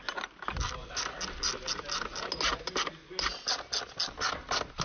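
Hand-worked ratchet mechanism clicking rapidly and evenly, about six clicks a second.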